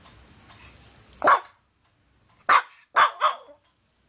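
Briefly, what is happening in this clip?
Shih tzu puppy barking.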